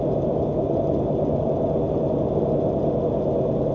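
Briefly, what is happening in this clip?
Steady engine and road noise inside a semi truck's cab cruising at highway speed: an even low drone with a constant hum under it.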